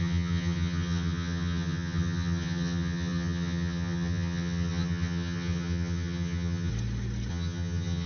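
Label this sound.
tractor engine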